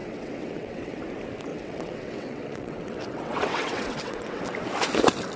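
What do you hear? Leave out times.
Steady rush of river water flowing.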